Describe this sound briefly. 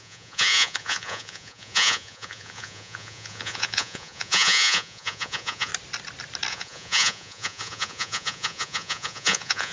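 Handling noise.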